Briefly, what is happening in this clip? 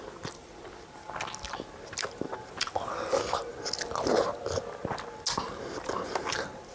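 Close-miked eating sounds: chewing and wet mouth noises as a boy eats panta bhat, watery soaked rice, by hand.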